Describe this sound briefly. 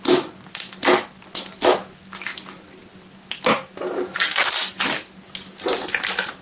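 Thick white PVA-glue slime being kneaded, squeezed and pressed by hand, giving irregular clusters of sticky clicks and pops.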